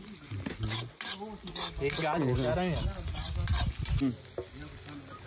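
Food frying in a kadhai over a wood fire, sizzling with sharp clicks as it is stirred. A louder, voice-like pitched sound comes in briefly a little after two seconds in.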